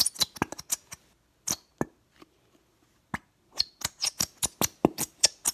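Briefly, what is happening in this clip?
A squeezed bottle of Elmer's glitter glue sputtering: glue and air squirting out of the nozzle in sharp squelching pops, two quick runs of them with a few single pops between.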